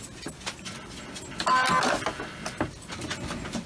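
Sewing machine running in a short burst of about half a second, about two seconds in, as the first stitches go into the quilt pieces. Faint clicks of fabric being handled at the presser foot come before and after it.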